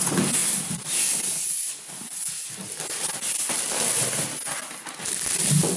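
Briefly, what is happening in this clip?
Plastic bag crinkling and styrofoam packing rubbing while a boxed unit is lifted out and unwrapped by hand, in irregular rustles and scrapes that come and go.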